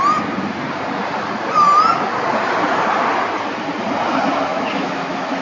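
Male Pacific koel (storm bird) calling: two short whistled notes, one just after the start and a louder one about one and a half seconds in, over a steady background hiss.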